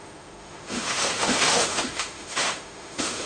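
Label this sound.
cardboard box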